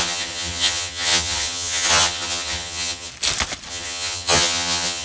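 Bubble wrap crinkling and crackling in irregular bursts as hands pull it open, with sharp tearing sounds among the crinkles.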